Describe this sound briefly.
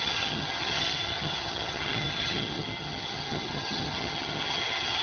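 Boeing 737-200 freighter's two Pratt & Whitney JT8D turbofans running at taxi power: a loud, steady rumble with several high whining tones over it.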